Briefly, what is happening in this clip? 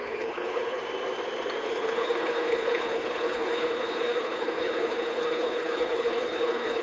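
Stand mixer motor running steadily with its flat beater turning through cake batter as whole eggs are beaten in one at a time.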